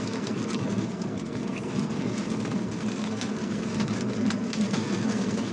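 Raindrops ticking irregularly on the windshield and roof over a steady hum of tyres on wet road, heard from inside the Tesla's cabin.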